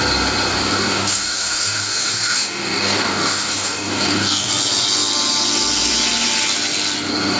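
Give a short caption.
Tenoning machine running with a steady hum, its cutters chewing into wooden kumiko strips in several louder bursts as they are pushed through to cut tenons.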